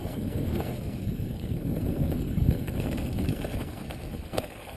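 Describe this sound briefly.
Wind buffeting the microphone of a helmet camera on a fast mountain bike descent, over the crunch and rattle of the tyres and bike on dry, rutted dirt.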